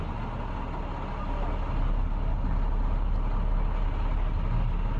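2013 IC CE300 school bus's twin-turbo MaxxForce DT diesel running as the bus drives, with a steady low rumble and road noise. It gets louder about two seconds in.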